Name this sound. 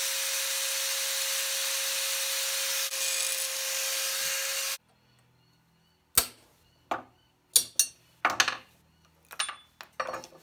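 power tool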